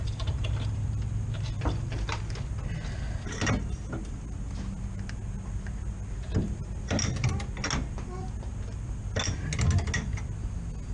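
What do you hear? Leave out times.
Ratchet wrench clicking in short, uneven runs while it works a tight torsion-bar bolt on a car's rear suspension.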